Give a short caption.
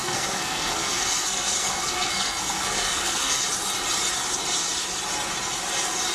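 Steam locomotives hissing: a loud, steady hiss of escaping steam.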